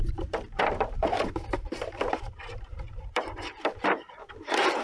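A plastic packaging tray being handled and pulled out of a cardboard box: scattered clicks, knocks, scrapes and rustles.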